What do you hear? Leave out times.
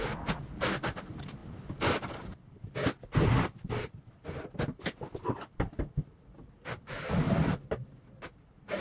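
Hand-work sounds of fitting an aluminium handle-less (Gola-type) kitchen profile under a countertop: a string of separate clicks, taps and knocks of metal parts and fixings.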